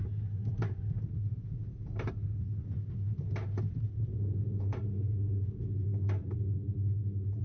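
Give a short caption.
Mountain Innovations Rollbob alpine coaster sled running down its rail track: a steady low rumble from the wheels.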